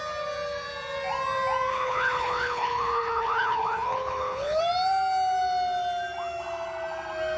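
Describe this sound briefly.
Fire engine sirens wailing as the trucks pass, several at once.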